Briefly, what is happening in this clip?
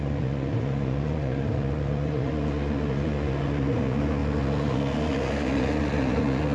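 Simhapuri Express passenger train running past, with a steady mechanical hum throughout.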